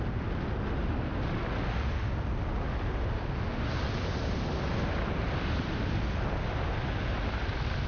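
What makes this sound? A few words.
wind noise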